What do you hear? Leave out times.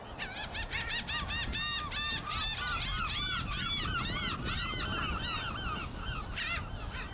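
A flock of gulls calling together.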